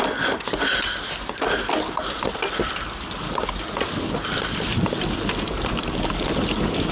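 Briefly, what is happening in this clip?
Mountain bike riding over a bumpy dirt field track.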